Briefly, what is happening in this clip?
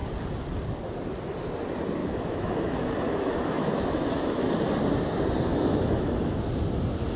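Sea waves surging and breaking against a rocky shore, with wind buffeting the microphone.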